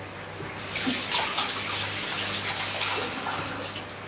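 Kitchen tap running into the sink for about three seconds: a steady rush of water that starts just under a second in and is turned off near the end.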